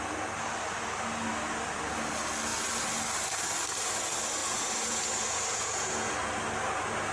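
GreenMax N-scale Keikyu 2100 series model train running along the track, a steady rolling noise with a high whir that swells about two seconds in and fades near the end. Two quick clicks come about three seconds in.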